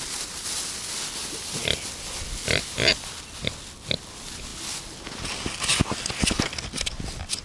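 Pigs at a fence giving a handful of short grunts and snorts, spaced out over a few seconds, while they wait to be fed. Wind hisses on the microphone throughout, and there is a patch of small clicks and rustles near the end.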